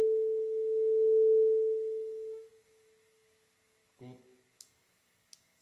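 A single vibraphone note struck for a sound check, a clear pure tone that rings on and fades out within about three seconds. A brief faint low sound and two light clicks follow near the end.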